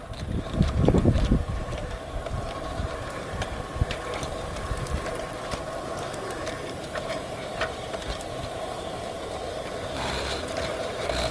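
Large-scale garden railway model train running on LGB track, heard from on board: a steady motor hum with scattered clicks of the wheels over rail joints, and a louder rumble about half a second in.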